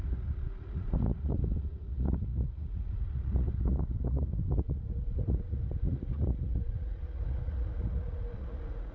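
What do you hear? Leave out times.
Off-road vehicle driving over a gravel track, with low rumble and wind buffeting the outside-mounted microphone.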